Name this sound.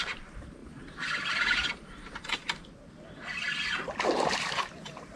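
fishing reel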